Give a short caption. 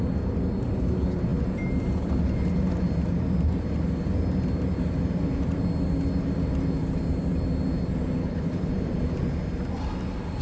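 Cabin noise of a Boeing 787 decelerating along the runway just after touchdown: a loud, steady low rumble of engines and wheels that slowly dies down as the airliner slows.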